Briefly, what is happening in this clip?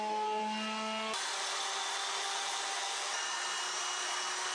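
Corded palm sander running against a wooden board: a steady motor hum.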